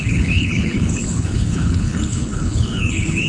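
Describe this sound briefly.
Birds calling with short, repeated chirping notes over a steady low rumble.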